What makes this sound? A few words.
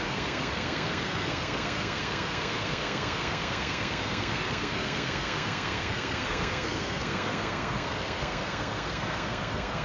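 stream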